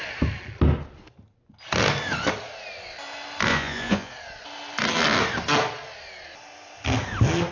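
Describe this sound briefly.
A strip of drywall scraping and knocking against the wall and stair as it is pushed into place.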